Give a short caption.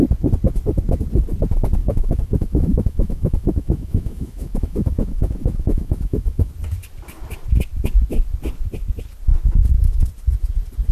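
Hand sounds close up on a microphone: fingers fluttering and brushing in a fast, soft patter, over a low rumble of hands moving air at the mic. The patter swells and fades in waves.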